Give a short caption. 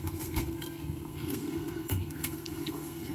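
Carving knife slicing shavings from a block of white pine: a scattered series of short, crisp cuts and clicks as the blade bites and pares through the wood. A steady low hum runs beneath.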